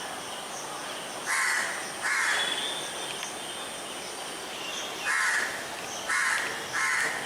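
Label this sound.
crow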